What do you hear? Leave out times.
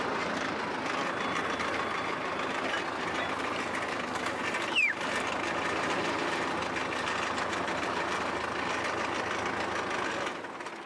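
An engine idles steadily.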